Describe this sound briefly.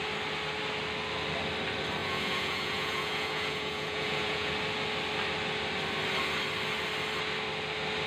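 Electric band saw running steadily while it rips planks into thin boards, with a steady motor hum.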